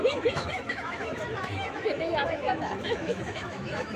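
Chatter of several people talking at once close by, overlapping voices with no one voice standing out.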